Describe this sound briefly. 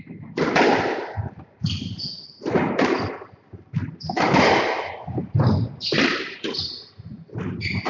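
A squash rally: a rubber squash ball struck by rackets and smacking off the court walls again and again at an uneven pace, each hit echoing around the court.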